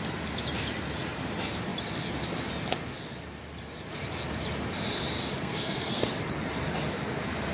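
Steady rumble of a Hitachi diesel-electric locomotive standing at a station platform, with birds chirping high over it and a single click about two and a half seconds in.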